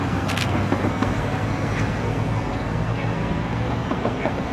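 Siemens S70 low-floor streetcar running slowly along the street, a steady low hum in the middle of city traffic noise and wind. A sharp click sounds about half a second in.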